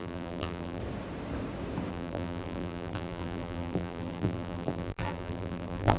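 A steel spoon mixing dry rice flour in a stainless steel bowl: soft scraping with scattered light clicks of the spoon against the bowl, the loudest few close together near the end.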